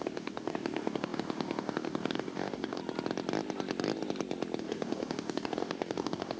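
Model aircraft engine running steadily at low speed, a rapid even popping.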